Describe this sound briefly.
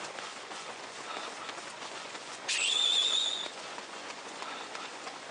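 Many runners' shoes pattering on asphalt in a dense marathon pack, a steady rain-like patter.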